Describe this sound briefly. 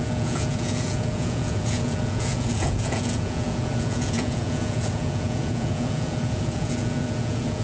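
Excavator diesel engine running steadily while the machine tracks slowly forward, with a few sharp clicks scattered through it.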